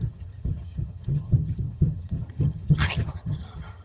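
Rapid, irregular low thumps, several a second, from a handheld phone being jostled and bumped as it is carried along, with a brief rustle about three seconds in.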